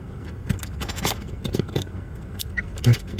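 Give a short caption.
Irregular light clicks and taps of multimeter test probes and test leads being handled and pressed against battery terminals.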